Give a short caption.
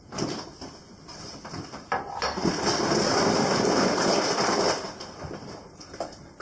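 Intermittent short rustles and scrapes of white flour being scooped and tipped from a mug into a plastic mixing bowl.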